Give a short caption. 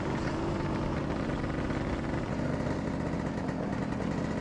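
Scooter engine running steadily as the scooter is ridden, recorded close up from the rider's own machine.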